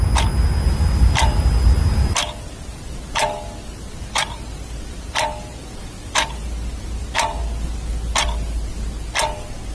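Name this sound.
clock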